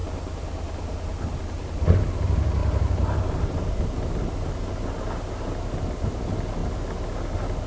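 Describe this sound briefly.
Honda NC 750X motorcycle's parallel-twin engine running at low speed, with tyre rumble over cobblestones.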